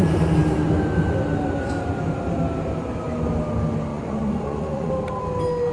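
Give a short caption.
Tokyu 8500 series electric train braking to a stop, heard from the cab.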